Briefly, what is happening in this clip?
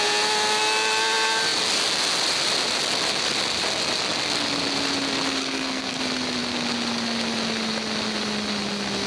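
Stock 2014 BMW S1000RR inline-four engine heard onboard at racing speed.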